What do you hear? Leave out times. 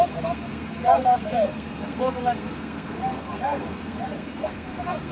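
Men's voices talking and calling out across an open ground, distant and indistinct, over a steady low background hum.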